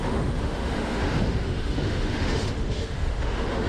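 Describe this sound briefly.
Wind buffeting the action camera's microphone while riding a mountain bike on a wet dirt track, with tyre rumble and occasional knocks and rattles from the bike over bumps.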